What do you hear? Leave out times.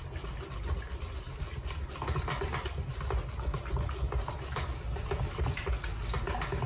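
Wire hand whisk beating a runny egg-and-milk custard mixture in a plastic basin: quick, irregular clicks and taps of the wires against the basin.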